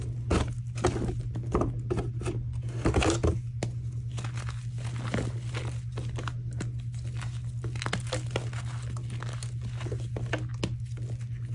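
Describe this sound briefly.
Hands crushing and crumbling dried, hardened powder reform blocks: irregular sharp crunches and crackles, in clusters, over a steady low hum. The blocks are super crunchy from two months of drying.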